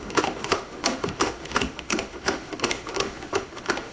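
Screwdriver driving a Phillips screw into a metal junction-box cover, clicking evenly about three times a second with each turn.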